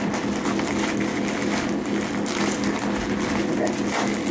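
Handling noise from a small object being worked by hand, with two sharp clicks, about two and a half and four seconds in, over a steady low hum.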